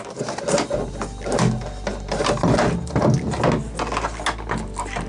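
Glass top panel of a Bambu Lab P1S 3D printer being lifted off and handled: a string of irregular knocks and clacks as it comes free of the frame.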